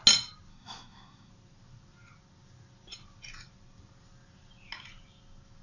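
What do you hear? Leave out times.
Steel fork clinking and tapping against a ceramic plate while coating a patty in bread crumbs: a run of light clicks.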